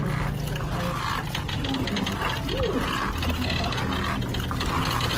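Shopping cart being pushed along, its wheels rattling with rapid light clicks.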